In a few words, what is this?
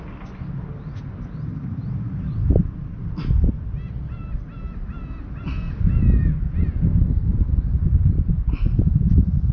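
wind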